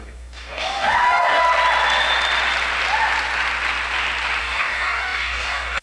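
Audience applauding after a winner is announced, with a few cheers over the clapping. It swells about half a second in, holds fairly faint, and cuts off suddenly at the end.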